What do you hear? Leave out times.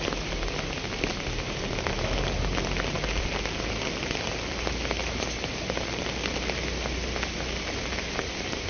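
Steady rain falling on a surface.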